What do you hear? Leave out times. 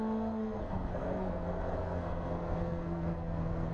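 Rear-mounted engine of a Simca racing car heard from inside the cabin. It is held at steady high revs.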